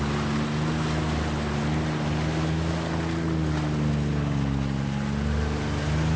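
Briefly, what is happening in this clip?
Off-road vehicle's engine running while driving.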